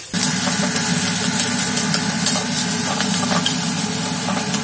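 Spiced mashed-potato filling frying in a wok, stirred and scraped with a flat spatula: sizzling with scattered scraping clicks. A steady low hum runs under it, starting abruptly just after the start and louder than the frying.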